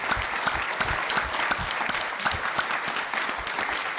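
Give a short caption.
Large audience applauding.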